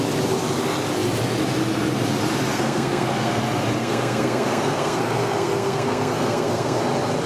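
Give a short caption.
A pack of dirt-track street stock race cars racing, their engines making a loud, continuous din that swells and wavers in pitch as cars pass and go through the turns.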